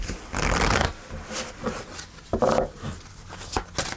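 A deck of tarot cards being shuffled by hand, in several short bursts of card noise. The longest and loudest comes about half a second in.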